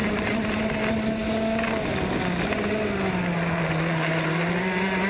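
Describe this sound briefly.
Racing kart engine heard onboard at race pace. Its pitch climbs steadily.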